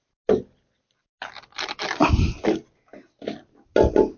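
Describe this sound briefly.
Corrugated plastic RV sewer hose crinkling as it is stretched out and handled.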